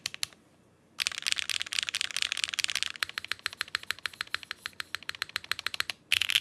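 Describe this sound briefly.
Typing on a Daring Run Flip6p mechanical keyboard with a gasket-mounted polycarbonate plate: quick runs of keystroke clacks broken by short pauses.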